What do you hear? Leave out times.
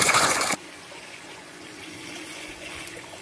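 Water pouring out of a bamboo pipe and splashing into a flooded rice paddy, a steady gushing splash.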